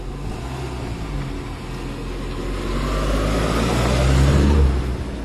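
A motor vehicle driving past, growing louder to a peak about four to five seconds in and then dropping away.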